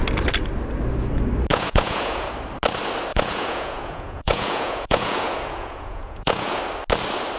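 Glock 34 9mm pistol firing about nine shots, mostly in quick pairs with a second or so between pairs, each shot ringing off briefly.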